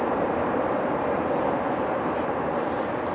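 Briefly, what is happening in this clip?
Steady hiss of running water in a partly frozen mountain stream.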